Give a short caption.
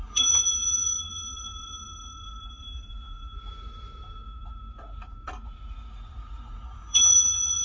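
Warmink Zaanse wall clock's bell struck by its striking train as the hands are turned by hand: one stroke.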